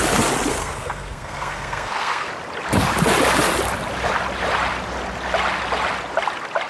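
Rushing, splashing water, with a fresh surge starting abruptly about two and a half seconds in and fading afterwards.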